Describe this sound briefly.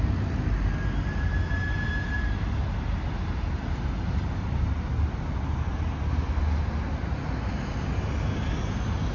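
Steady road traffic noise: a continuous city-street rumble of passing vehicles.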